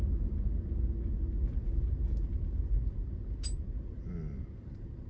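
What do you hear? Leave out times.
Toyota Land Cruiser Troop Carrier driving on a tar road, heard from inside the cab: a steady engine and road rumble.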